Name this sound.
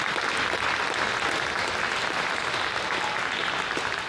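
applause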